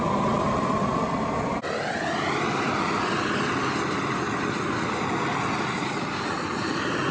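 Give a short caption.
Propane tiger torch burning at full blast, a loud steady rush of flame.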